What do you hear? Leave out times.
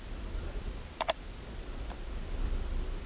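Clicking at a computer.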